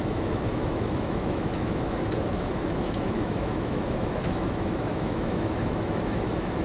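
Steady cabin noise of a Boeing 787-8 Dreamliner in descent: a low, even rumble of airflow and GE GEnx-1B engine noise heard from a window seat, with a few faint light clicks.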